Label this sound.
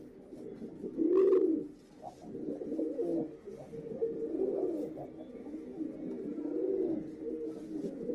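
pigeon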